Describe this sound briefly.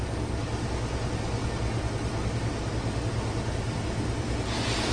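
Airport fire truck's engine and water pump running steadily under load while the bumper turret sprays, heard from inside the cab as a loud drone with a low hum.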